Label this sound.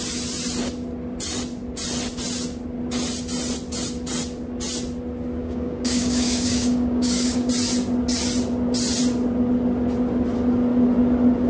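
spray gun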